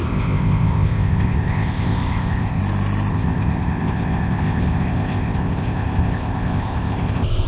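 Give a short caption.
Tractor engine running steadily.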